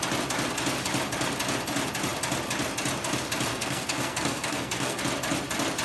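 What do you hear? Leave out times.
Vibrating screen sieving pillow-shaped charcoal briquettes, running with a steady machine hum and a fast, continuous rattle of briquettes knocking on the metal mesh and chute.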